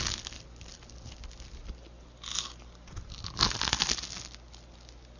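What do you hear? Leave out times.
Crisp butter-toasted white bread bitten and crunched close to the microphone, in two bouts of crunching.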